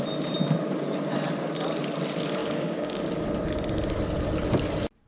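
Spinning reel's drag being set: a short buzz and then groups of sharp clicks from the drag, over a steady low hum. The sound cuts off abruptly about four and a half seconds in.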